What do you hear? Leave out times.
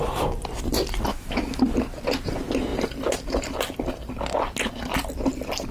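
Close-miked wet chewing and lip smacking of chewy steamed potato dumplings, with dense sharp mouth clicks throughout and occasional chopstick taps on the steel steamer basket.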